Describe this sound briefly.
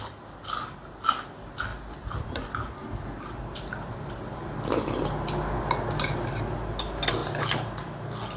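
Eating sounds: chewing and biting into fried fish balls and crisp fried wontons, with frequent short clicks of bamboo skewers against a ceramic dipping bowl and plate, over a low steady hum.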